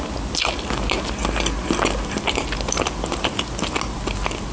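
A person chewing food close to the microphone: irregular wet mouth clicks and smacks, two of them louder about half a second and a second in.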